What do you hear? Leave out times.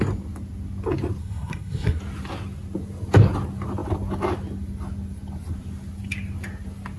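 Handling noises from a brake caliper rebuild on a workbench: soft clicks and light knocks of the metal caliper and small parts against a plastic parts case.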